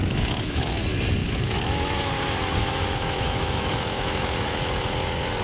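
Gas-powered ice auger's small engine revving up about half a second in, then running steady at high speed as the auger bores into the ice.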